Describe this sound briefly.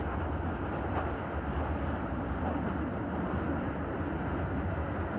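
Tram running along its rails, heard from on board.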